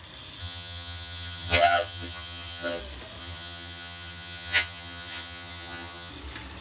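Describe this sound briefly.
Vintage Lego 12V model trains running around the layout: a steady low hum.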